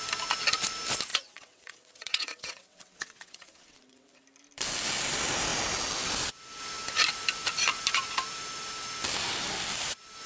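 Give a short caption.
Steel parts and hand tools clinking and clanking as a suspension control arm fit-up is taken apart.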